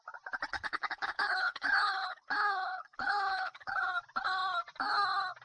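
White-breasted waterhen calling: a quick run of stuttering notes that breaks into repeated 'ruak ruak' calls, about one and a half a second.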